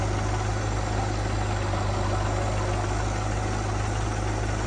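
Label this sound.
diesel engine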